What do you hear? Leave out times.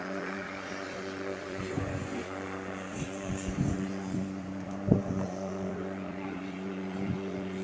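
Electric lawn mower's motor running with a steady hum while it is pushed across the grass, with a few low knocks.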